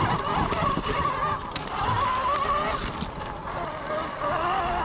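Sur-Ron electric dirt bike's motor whining under load on a climb, its pitch wavering up and down with the throttle. A few sharp clicks and knocks come through beneath it.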